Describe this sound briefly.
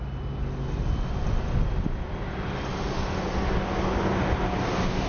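Distant engine noise from a Boeing 737 and its tow tug at the runway end.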